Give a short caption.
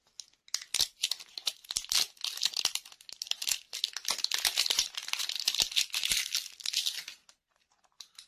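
Printed plastic wrapper being crinkled and peeled off a plastic lollipop toy ball by hand, with scattered sharp clicks and taps of fingers on the plastic shell.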